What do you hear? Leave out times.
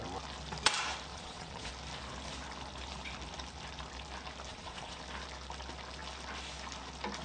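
Pork rib gravy sizzling and simmering in a frying pan as chunks of capsicum, onion and tomato are dropped in, with a steady low hum underneath.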